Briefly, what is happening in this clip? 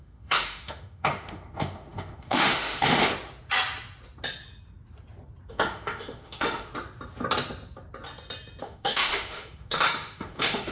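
Irregular metal clanks and knocks of hand tools working on a riding-mower deck while its pulley spindle hubs are taken out, with a few short runs of three or four harder strikes.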